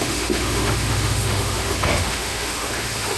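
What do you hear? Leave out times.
Whole flour-dredged squid deep-frying in vegetable oil in a small deep fryer: a steady sizzle, with a few sharp clicks.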